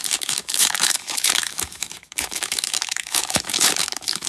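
Foil trading card pack wrapper being torn open and crinkled by hand: a dense crackling that stops briefly about two seconds in.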